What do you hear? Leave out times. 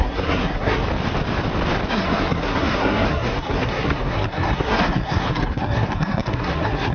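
Strong wind buffeting the camera's microphone: a loud, continuous low rumble that flutters unevenly as the gusts hit.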